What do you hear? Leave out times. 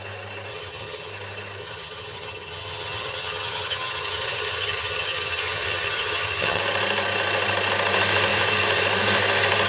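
Benchtop metal lathe running, its motor and gear train humming and whining steadily while the tool cuts an aluminium crank release lever held in the chuck.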